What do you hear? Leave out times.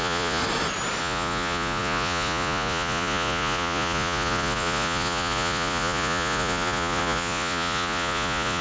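Handheld electric angle grinder grinding a steel kukri blade: a steady grinding hiss under a thin high motor whine.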